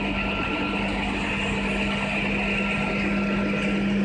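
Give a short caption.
Caramel popcorn production line machinery running: steady, loud mechanical noise from electric drive motors and the rotating stainless-steel coating drum.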